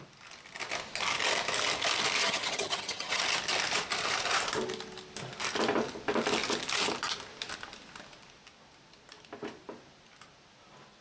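Baking paper crinkling and rustling as it is handled and unfolded off fried chicken cutlets in a pan. It starts about half a second in and dies away about seven and a half seconds in.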